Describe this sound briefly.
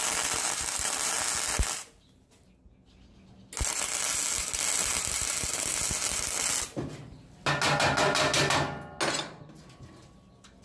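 Wire-feed (MIG) welder arc-welding steel, a coil-spring handle being welded onto a tank lid.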